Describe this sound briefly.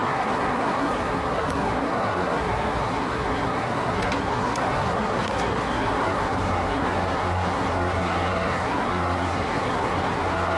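Steady outdoor rumble of road traffic mixed with a Comeng electric suburban train approaching along the line, with a low steady hum coming and going.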